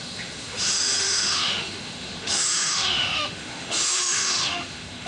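Kitten meowing loudly, four long meows of about a second each. It has been left outside by its mother and is crying to be let in.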